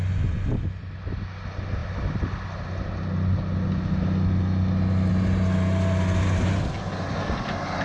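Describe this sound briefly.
Case IH tractor engine running steadily under load as it pulls a rotary hoe through the field.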